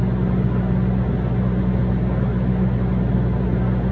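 Steady low electrical or machine hum with an even hiss underneath: room tone, with no other sound.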